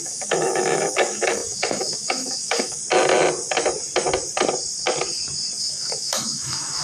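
Philips Philettina transistor radio crackling and giving brief snatches of sound as its tuning knob is turned between stations, with crickets chirping steadily in the background.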